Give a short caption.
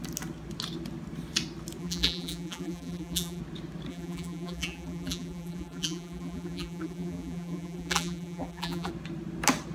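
Thin plastic water bottle crackling and popping as someone drinks from it, the sides caving in and springing back.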